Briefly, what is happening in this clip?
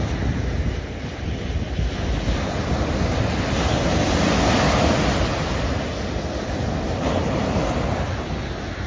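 Small waves breaking and washing up a sandy beach.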